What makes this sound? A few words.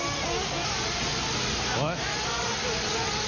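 RC car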